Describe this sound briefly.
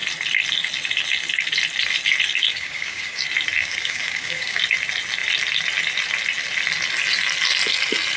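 Tandoori-marinated chicken leg pieces sizzling in hot oil in a steel kadai.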